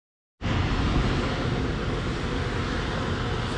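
Silent for about half a second, then a steady outdoor rumble and hiss with no clear engine note, heaviest in the low end.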